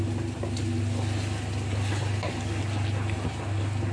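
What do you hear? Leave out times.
A wooden spoon stirring chunky chicken and vegetable stew in an aluminium saucepan, with a few light knocks of the spoon against the pot.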